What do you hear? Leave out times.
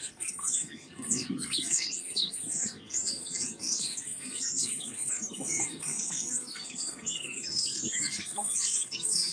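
Small songbirds chirping and twittering in a dense, continuous chorus of quick high-pitched notes, with a faint low hum underneath.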